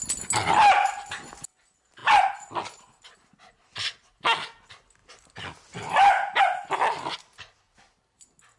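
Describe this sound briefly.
Corgi barking repeatedly in short runs of two or three sharp barks.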